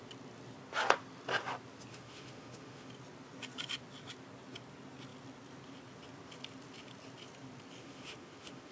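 Hard 3D-printed plastic parts of a Raspberry Pi case clicking and scraping as its hinged doors are handled and fitted onto their hinges. A few sharp clicks, the loudest about half a second in, with lighter ticks and rubbing after.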